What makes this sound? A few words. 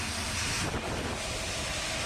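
pet dryer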